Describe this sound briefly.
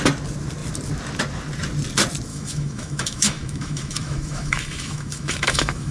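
Dry twigs being snapped by hand: about five sharp cracks spread irregularly, three of them loud, over a steady low hum.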